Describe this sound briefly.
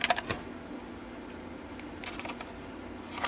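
Light clicks and taps of a plastic Lionel toy train caboose being handled and turned over in the hands, its trucks and wheels knocking.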